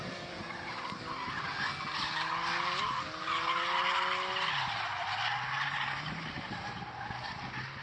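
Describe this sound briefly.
Drift cars' engines revving hard, their pitch rising and falling over and over, with tyres screeching as the cars slide sideways.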